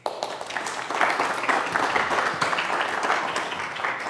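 Audience applauding, starting a moment in and easing off near the end.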